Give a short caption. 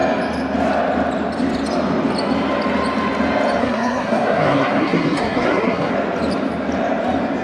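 Basketball bouncing on a hardwood court as players dribble during live game play, with short sharp impacts and voices ringing through a large indoor arena.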